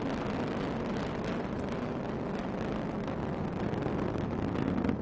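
Steady rumbling roar of an Atlas V 551 rocket in supersonic climb, its RD-180 first-stage engine and five solid rocket boosters burning. A voice begins near the end.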